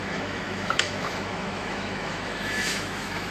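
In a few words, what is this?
cable connector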